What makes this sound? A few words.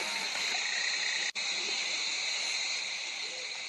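insects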